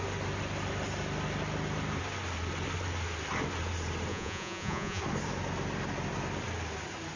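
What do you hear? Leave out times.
Bus engine running under load as the bus crawls forward.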